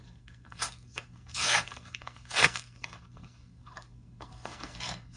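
Foil wrapper of a Magic: The Gathering theme booster pack being torn open by hand in a few short rips, the loudest about two seconds in, then lighter crinkling of the torn wrapper.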